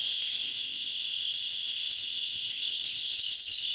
Koforidua, Ghana - Suburban Ghana Soundscapes 1
A part of field recordings for soundscape ecology research and exhibition.
Rhythms and variations of vocal intensities of species in sound.
Recording format AB with Rode M5 MP into ZOOM F4.
Date: 19.04.2022.
Time: Between 10 and 12 PM.